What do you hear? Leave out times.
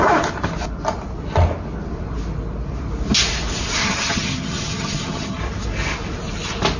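A door being opened and shut and someone stepping in. There are scattered knocks and clicks.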